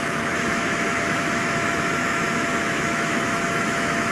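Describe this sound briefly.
Electric blower of an inflatable water slide running steadily: an even whooshing hum with one constant tone.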